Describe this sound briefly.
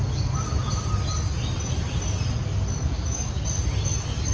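Outdoor ambience: a steady low rumble under a fast, high-pitched pulsing insect trill.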